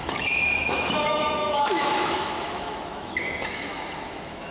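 Badminton rally in a hall: rackets strike the shuttlecock several times, sharp cracks about a second and a half apart, with short high squeaks and voices between the hits.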